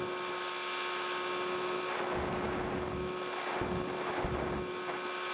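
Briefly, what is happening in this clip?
Light aircraft's engine and propeller running steadily in flight.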